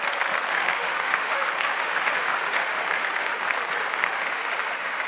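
Audience applauding, a dense patter of many hands clapping that slowly fades toward the end.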